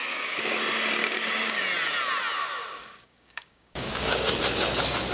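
Electric hand mixer whisking egg whites at low speed in a glass bowl. About one and a half seconds in its whir falls in pitch as the motor winds down and stops, followed by a click and a moment of quiet. About three and a half seconds in, a louder mixer whir starts.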